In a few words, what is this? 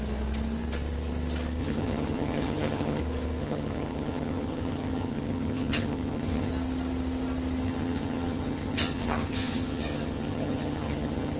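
bus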